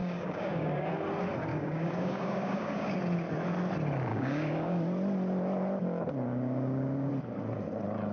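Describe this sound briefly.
Rally car engines driven hard on a tarmac stage, one car after another. The engine note rises and falls over and over through gear changes and lifts for corners.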